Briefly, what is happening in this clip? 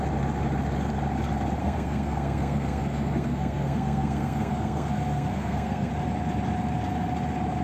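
Self-propelled combine harvester running as it cuts and threshes rice: a loud, steady engine and machinery drone with a continuous whine over it.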